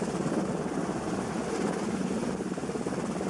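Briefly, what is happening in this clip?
Sikorsky UH-60 Black Hawk helicopter hovering overhead, its rotors and twin turbine engines running steadily while it holds a steel chairlift tower slung beneath it on a line.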